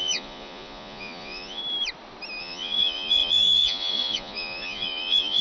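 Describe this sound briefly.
Bald eagle eaglets begging for food.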